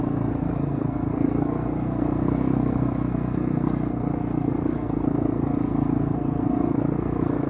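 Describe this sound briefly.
Quad (ATV) engine running throughout.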